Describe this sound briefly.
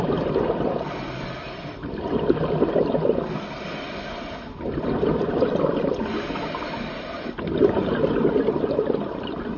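Scuba diver breathing through a regulator underwater.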